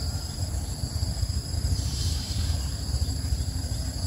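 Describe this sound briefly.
Insects, crickets or similar, trilling steadily in several high, unbroken tones, over a low rumble.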